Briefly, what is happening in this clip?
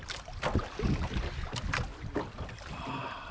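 Wind buffeting the microphone and water moving against the outrigger boat, with frequent knocks and handling noise as a fish is cranked up on a jigging reel.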